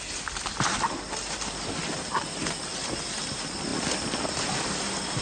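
African elephant feeding on acacia branches: leaves rustling and twigs cracking in irregular small snaps. A steady high thin tone runs underneath, and a brief chirp comes about two and a half seconds in.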